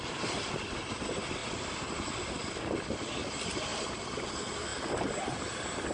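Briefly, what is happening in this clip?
Steady low rumble of a towboat pushing a passenger vessel along the river, its engine and churning wake mixed with wind buffeting the microphone in a few brief gusts.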